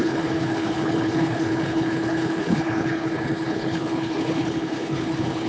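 Steady cockpit noise of a Cessna Citation Excel business jet rolling out on the runway after landing: a constant whir with a steady hum underneath, and a single brief click about two and a half seconds in.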